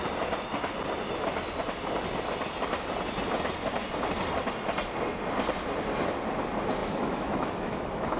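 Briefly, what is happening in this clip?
Wheels of a JR Freight train's Koki container flatcars rolling past on the rails, with irregular clicks.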